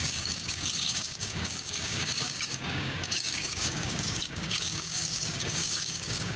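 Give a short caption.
Stone chips of a dense bituminous macadam sample being stirred by hand in benzene inside a bitumen extractor bowl: a continuous rattle and scrape of aggregate against the bowl. This is the solvent wash that dissolves the bitumen off the stones.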